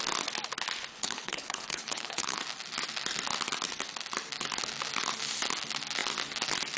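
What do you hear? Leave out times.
Ground fireworks crackling and popping: a dense, uneven run of sharp cracks and pops that never lets up.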